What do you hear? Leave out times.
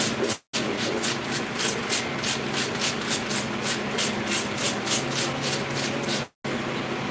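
Raw potato being shredded on a metal hand grater.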